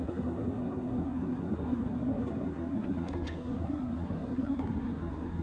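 Steady low rumble of harbour ambience, like distant engines or machinery running, with a few faint short high chirps.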